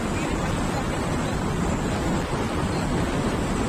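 Steady rushing noise of traffic on a wet road as a truck and motorbikes pass, with no distinct engine note.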